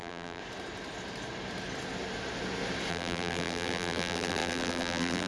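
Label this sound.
freight train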